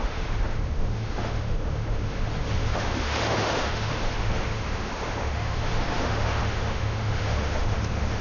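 A formation of single-engine propeller planes flying overhead: a steady low engine drone, mixed with wind noise on the microphone and a louder rush of noise about three and a half seconds in.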